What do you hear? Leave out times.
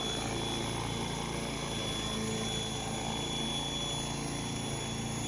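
Radio-controlled model helicopter hovering and flying low, its motor and rotor blades running with a steady drone and a thin high whine.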